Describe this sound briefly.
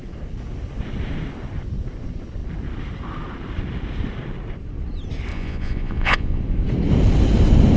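Wind buffeting the microphone of a selfie-stick camera on a tandem paraglider in flight.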